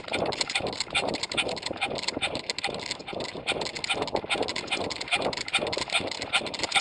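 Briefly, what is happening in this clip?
Handling noise from an ION Air Pro action camera strapped to a moving dog's vest: a dense, fast clatter of clicks, rattles and rubbing as the camera jolts in its mount and brushes against the dog's fur.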